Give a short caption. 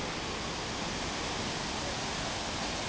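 Large waterfall pouring over rock ledges into churning white water: a loud, steady rushing.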